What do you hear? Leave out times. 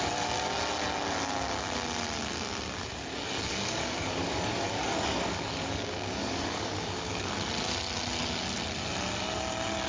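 Several demolition-derby pickup trucks' engines revving hard, rising and falling in pitch over and over, with a few sharp bangs as the trucks hit each other.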